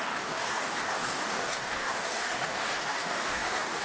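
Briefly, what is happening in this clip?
Steady rain falling: an even, unbroken hiss with fine drop ticks heard through it.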